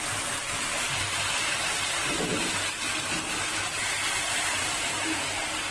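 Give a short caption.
Marinated mutton sizzling in hot oil in a wok as it goes in, a steady hiss that slowly fades.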